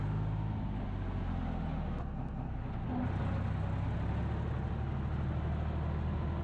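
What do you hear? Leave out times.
Tractor diesel engine running steadily while the tractor drives on the road, heard from inside the cab.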